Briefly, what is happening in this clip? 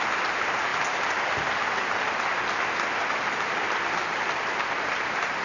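Audience applauding.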